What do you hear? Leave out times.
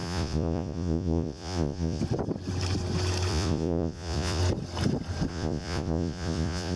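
Wind buffeting the microphone of a camera riding on an inflatable river raft, over the wash of river water.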